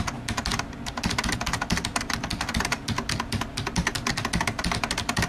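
Fast typing on a computer keyboard: a quick, uneven run of key clicks that cuts off shortly before the end.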